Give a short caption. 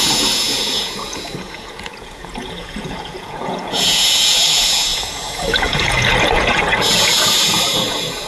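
Scuba diver breathing through a regulator underwater.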